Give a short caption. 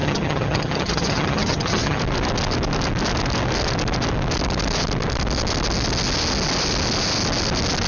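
Loud, steady rush of wind over the microphone on a Harley-Davidson motorcycle cruising at highway speed, with the engine's steady drone underneath.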